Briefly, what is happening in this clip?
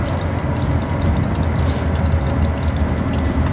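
Scania-engined Alexander Dennis Enviro400 double-decker bus heard from inside the passenger saloon.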